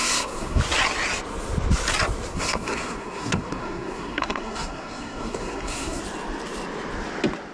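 A series of sharp knocks and scrapes with a few short rushing noises, in the first half, from handling in a small fishing boat.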